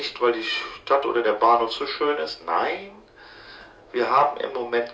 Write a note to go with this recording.
train stop in Hamm after some chaos. it seems difficult to reach Berlin today, due to storms and flood damage. here, we are waiting for a train driver... (SONY PCM D50)